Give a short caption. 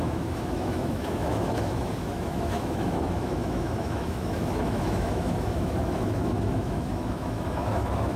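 Tunnel boring machine's cutterhead turning and cutting through the last of the rock face at breakthrough: a steady, loud, low mechanical rumble.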